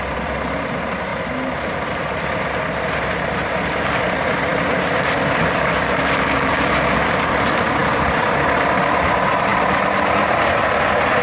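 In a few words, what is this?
truck engine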